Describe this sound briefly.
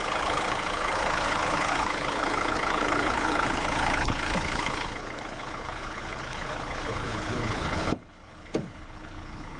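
Renault Master's 2.3-litre M9T four-cylinder turbo-diesel idling steadily during an engine test.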